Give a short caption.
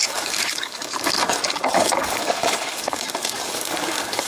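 Dry brush and branches rustling and snapping as a person pushes through thick scrub.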